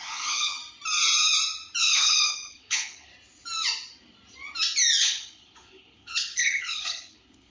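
Indian ringneck parakeets calling: a run of about seven loud, harsh calls, each under a second long, several dropping in pitch.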